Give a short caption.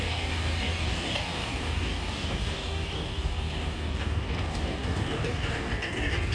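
Volvo EC210D hydraulic excavator's diesel engine running steadily as it digs soil.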